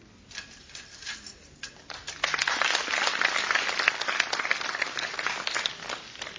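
Audience applauding: a few scattered claps at first, then steady applause from about two seconds in that thins out and dies away about a second before the end.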